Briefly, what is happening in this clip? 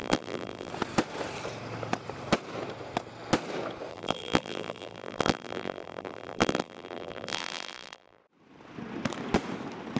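Primed Pyro 'Casino' barrage cake firing rapid shots and crackling bursts in quick succession.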